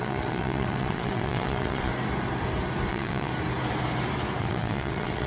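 An engine running steadily: a low, even drone under a constant rush of noise.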